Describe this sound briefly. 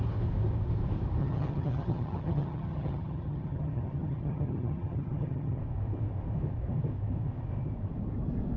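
Long-distance Indian sleeper train running, a steady rumble of the carriage and wheels on the rails heard at an open carriage door.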